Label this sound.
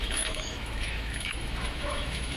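airplane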